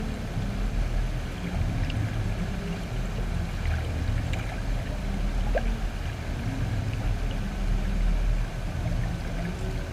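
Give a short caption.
Underwater ambience heard through a GoPro's waterproof housing: a steady low rumble of moving water and distant harbour traffic, with faint scattered ticks.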